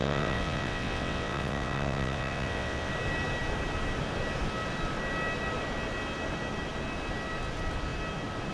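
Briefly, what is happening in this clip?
Jet engines of a twin-engine airliner at takeoff power during the takeoff roll and climb-out.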